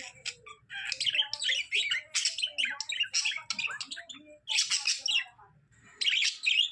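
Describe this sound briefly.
Pet budgerigars chattering.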